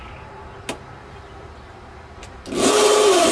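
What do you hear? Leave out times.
A few sharp clicks of a metal roller chain and tensioner ring being handled.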